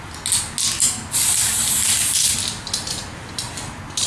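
Spray paint hissing from a nozzle in several short bursts, with one longer burst of about a second and a half near the middle.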